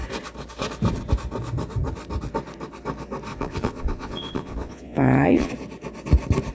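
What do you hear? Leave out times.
A coin scraping the scratch-off coating from a paper savings-challenge chart in fast, repeated strokes.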